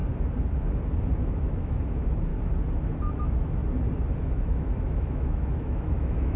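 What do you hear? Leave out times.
Steady low rumble of road and engine noise inside a 1-ton refrigerated truck's cab at highway speed.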